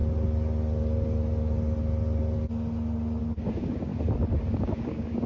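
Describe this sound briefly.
Pontoon boat motor running steadily under way, with a low rumble and a steady engine tone that shifts pitch a couple of times.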